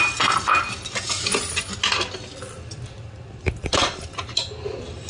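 Crisp dry-roasted chopped garlic scraped and tipped out of a grill pan into a glass bowl. Light clicks and scrapes come several times in the first second, then faint scraping, then a few more clicks about four seconds in.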